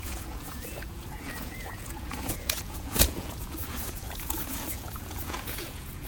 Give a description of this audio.
In the all-animals-eating collection, this time is the horses turn. We are here in a pleasant landscape. Horses are slowly eating grass. I come with sweet young green grass and I give it to them. A studhorse is particularly agressive, he chases the others. Regularly, this studhorse sniffs me, and looks me as an intruder. At the end, he fights another horse.